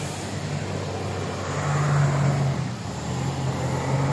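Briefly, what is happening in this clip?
Diesel engine of a wheel loader running, its pitch going up and down as it is throttled.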